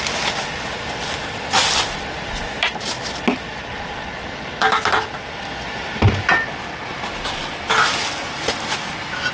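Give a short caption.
Camp cooking gear and food being handled.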